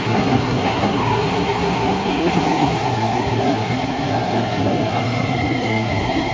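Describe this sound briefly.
Keisei 3400-series electric train pulling out.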